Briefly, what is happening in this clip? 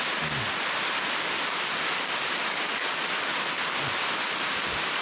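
Heavy rain falling steadily, an even hiss of raindrops.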